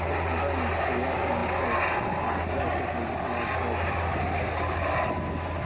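Irish Coast Guard Sikorsky S-92 search-and-rescue helicopter flying low over the sea, a steady low drone of rotor and engines mixed with the rush of surf and wind.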